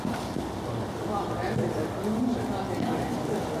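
A few short, dull thumps at irregular intervals, with faint distant voices in between.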